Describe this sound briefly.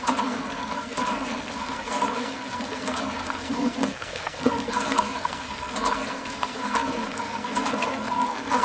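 Water streaming from a thin plastic hose and splashing onto mud-covered toy tractors, a steady trickling and splashing over a steady hum.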